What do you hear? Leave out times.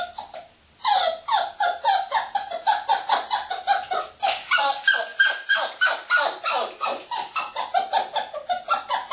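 A Parson Russell terrier puppy giving a long run of rapid, high-pitched yips and whines, the calls sliding up and down in pitch.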